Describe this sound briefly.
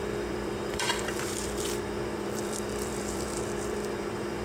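A few short clinks of a fork against a ceramic plate and bowl as mashed potato is scraped into the bowl.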